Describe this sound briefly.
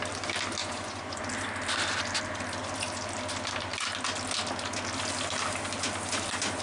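Ground chicken simmering and sizzling in liquid in a frying pan while chopsticks stir it, clicking and scraping against the pan.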